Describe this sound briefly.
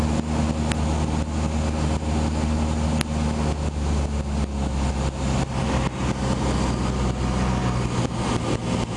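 Cessna 172 Skyhawk's piston engine and propeller droning steadily in cruise, heard from inside the cabin.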